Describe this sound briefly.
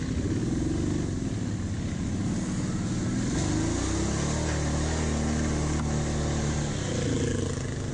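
Quad bike (ATV) engine running, its pitch rising and falling again and again as the throttle is worked.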